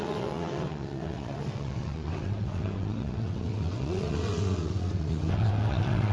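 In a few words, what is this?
race car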